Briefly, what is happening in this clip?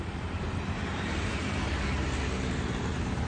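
Road traffic on a busy multi-lane road: a steady rumble of engines and tyres, with vehicles passing now and then.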